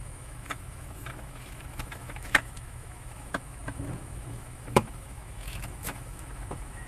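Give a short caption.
About six sharp clicks and snaps of pliers and wire being worked at a plastic electrical box.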